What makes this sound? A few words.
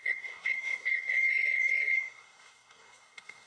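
whistling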